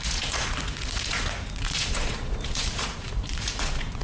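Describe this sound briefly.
Hands crushing hardened clay pumpkin figures: a dense run of sharp crackles and crunches as the dried clay crust breaks up, with a couple of brief pauses.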